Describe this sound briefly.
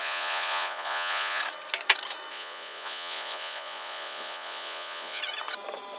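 Sandpaper rubbed by hand over the face of a wooden mitered corner joint: a rasping hiss in two long runs of strokes, with a sharp click between them.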